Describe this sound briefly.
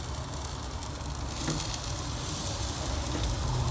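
Barbecue-sauce-glazed beef brisket and chicken wings sizzling on a wood-fired grill grate.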